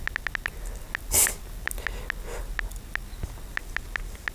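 iPhone on-screen keyboard clicking as a password is typed: a quick run of about eight taps, then single taps at uneven gaps of a few tenths of a second.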